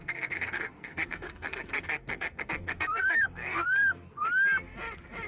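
Goose calling: a fast run of short clucks, about five or six a second, then three loud rising honks just past the middle, with the clucking trailing off afterwards.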